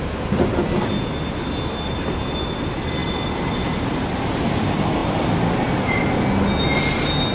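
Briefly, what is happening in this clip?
Hong Kong double-decker electric trams running on street rails: a steady low rumble.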